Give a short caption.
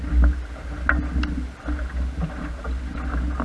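Water splashing and slapping against the hull of a small wooden sailing dinghy under way, over a steady low rumble.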